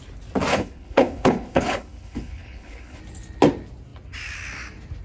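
Several sharp knocks, three in quick succession about a second in and one more about three and a half seconds in, among shorter rustling noises, with a brief hiss about four and a half seconds in.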